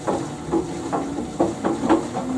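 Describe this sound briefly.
LG AiDD Steam direct-drive washing machine during its final spin.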